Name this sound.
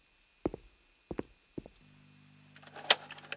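record player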